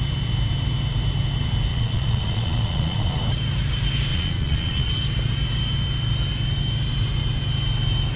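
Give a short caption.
Engine running steadily at idle: a constant low hum with a thin, steady high whine over it.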